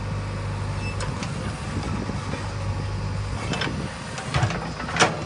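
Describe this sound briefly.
JCB 3DX backhoe loader's diesel engine running steadily under hydraulic load while the rear bucket digs soil.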